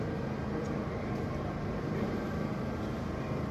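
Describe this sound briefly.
New York City Subway train standing at the platform with its doors open, a steady hum and faint whine from its equipment.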